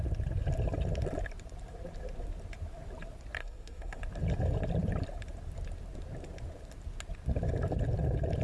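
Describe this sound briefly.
Muffled underwater sound of a snorkeler breathing through a snorkel.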